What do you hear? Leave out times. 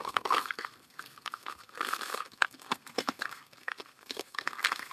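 A freeze-dried meal pouch crinkling and rustling as it is handled, with many scattered sharp clicks and taps.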